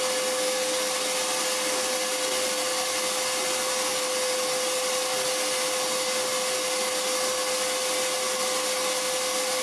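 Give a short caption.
Harbor Freight 14-gallon, 6 HP shop vac running steadily: a loud, even rush of air with a steady hum, mixed with the CNC router spindle cutting wood.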